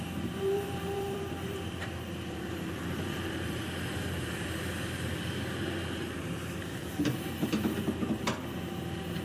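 Kobelco SK200 hydraulic excavator working: its diesel engine runs steadily under load while a hydraulic whine comes and goes as the boom, arm and bucket move. About seven seconds in there is a quick run of knocks and scraping as the bucket bites into the earth and stones.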